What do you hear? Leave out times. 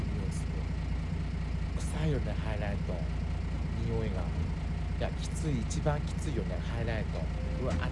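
Truck engine idling steadily, a continuous low hum that does not change. The truck is a blue box-bodied garbage truck, and it gives off the strong smell remarked on just before.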